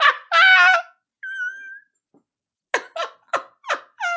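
A man laughing hysterically in high-pitched squeals, broken by a quick run of short gasping bursts and ending on another squeal.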